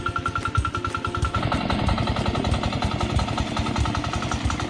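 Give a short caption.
Small single-cylinder diesel engine of a walk-behind hand tractor running steadily under load with a rapid, even knocking beat as the tiller works through tall grass.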